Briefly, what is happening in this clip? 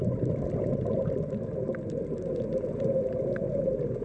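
Muffled underwater sound from a scuba diver's camera in its housing.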